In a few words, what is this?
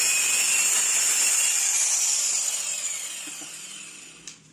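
angle grinder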